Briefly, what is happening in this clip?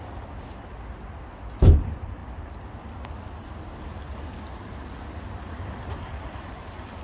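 Car unloading off a car-transporter trailer.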